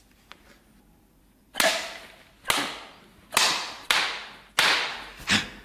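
A series of about six sharp smacks, a little under a second apart, each dying away quickly: punishment strikes landing on a boy's closed fist.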